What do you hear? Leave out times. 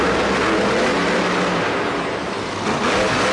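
Monster trucks' supercharged V8 engines revving, loud and continuous.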